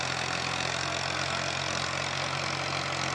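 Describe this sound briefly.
Old-model Universal U530 tractor's diesel engine running steadily while it pulls a rotavator through the soil, growing louder as the tractor comes closer.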